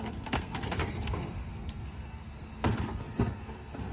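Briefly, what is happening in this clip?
Split-body rear-loader garbage truck running with a steady hum while its cart tippers lift and dump wheeled trash and recycling carts. Repeated bangs and rattles come from the carts and lids knocking against the hopper.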